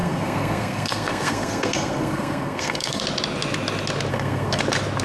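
Light plastic clicks and taps from handling a Play-Doh ice cream maker toy. A few single clicks come first, then quick clusters of clicks about halfway through and again near the end.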